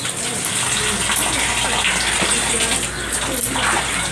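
Water splashing and sloshing in a 200-litre plastic drum as hands squeeze liquid into it and stir it by hand, mixing a waste decomposer solution.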